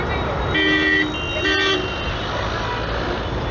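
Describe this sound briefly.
Busy intersection traffic with motorcycles, scooters and auto-rickshaws running past and a steady engine rumble.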